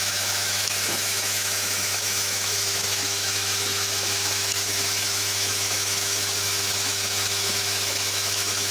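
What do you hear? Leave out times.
Automated MCB box clamping and screwing assembly machine running steadily: a low constant hum under a wide steady hiss.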